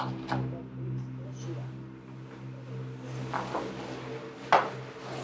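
Several sharp knocks and clatters, the loudest about four and a half seconds in, over a steady low hum.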